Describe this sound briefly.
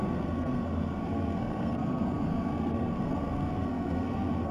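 Steady low background rumble with a constant thin electrical tone over it, unchanging throughout.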